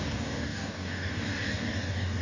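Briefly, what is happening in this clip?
Long CN freight train rolling past: a loud, steady rumble of wheels on rail.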